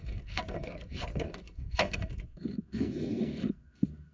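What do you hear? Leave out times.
Drawknife shaving bark and wood off green poplar sticks in a series of irregular scraping pulls.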